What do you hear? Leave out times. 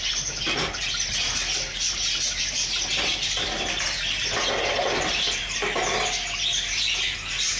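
Many caged small birds chirping together in a dense, continuous chatter, with a few sharp clicks.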